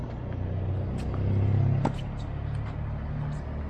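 A few sharp pops of tennis balls being struck by rackets and bouncing on a hard court, over a low rumble that swells and fades around the middle.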